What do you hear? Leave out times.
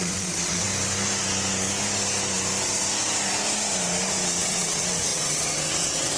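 Pro stock pulling tractor's turbocharged diesel engine running flat out under load as it drags a weight-transfer sled, with a steady high whine over the engine note.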